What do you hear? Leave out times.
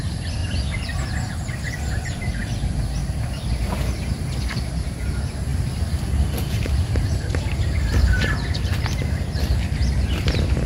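Outdoor ambience.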